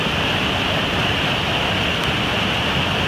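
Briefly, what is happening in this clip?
Flood-swollen, muddy mountain river rushing over rocks in a loud, steady roar of white water.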